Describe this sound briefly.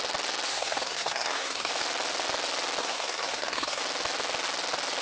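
Engine-driven rebar bending machine running, a steady, loud, rapid clatter as its disc turns to bend steel rods.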